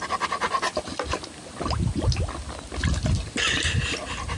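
Dog lapping water from a plastic bowl: a run of quick, irregular wet laps. About three and a half seconds in it lifts its head with a louder burst, water dripping from its chin, and begins panting hard.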